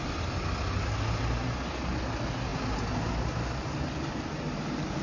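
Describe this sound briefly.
Diesel engines of large farm tractors running as they drive slowly past one after another.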